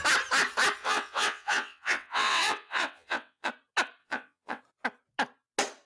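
A man laughing hard in a long run of rapid ha-ha pulses, about three or four a second, with one longer, louder whoop a couple of seconds in. The laughter gradually tails off into shorter, fainter breaths.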